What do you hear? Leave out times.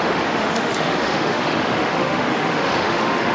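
Steady, dense rushing background noise that holds level throughout, with faint short high chirps or clicks scattered through it.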